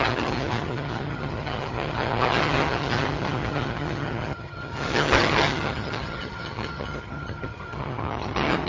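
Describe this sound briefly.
Freight car couplers banging and clanking as slack runs in and out along a moving train: a string of sharp bangs and heavier booms over the low rumble of rolling wheels.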